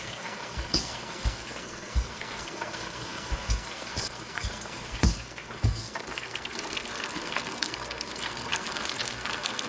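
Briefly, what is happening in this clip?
Hot oil in a countertop electric deep fryer sizzling steadily as battered bluegill fry.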